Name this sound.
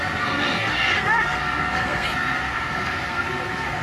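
voices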